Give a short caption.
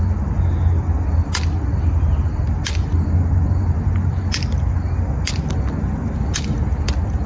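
Flint being knapped: sharp clicks as small flakes come off the edge of a flint biface being thinned.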